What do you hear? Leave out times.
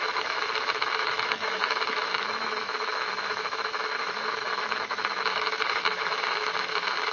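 Game-drive vehicle's engine idling with a steady hum.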